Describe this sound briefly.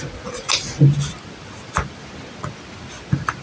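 Cardboard jigsaw puzzle pieces being handled and set down on a puzzle mat.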